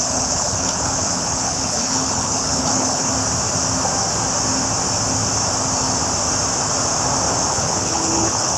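Steady insect chorus, a continuous high-pitched shrill that holds unchanged throughout.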